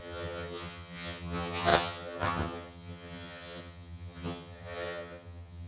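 Hands pulling and knotting polyester rope lacing through a trampoline's metal grommets: soft rubbing and swishing of rope, with two sharp clicks, the louder about two seconds in and another about four and a half seconds in.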